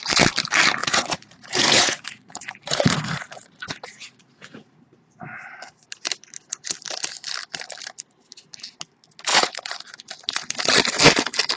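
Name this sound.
card pack wrapper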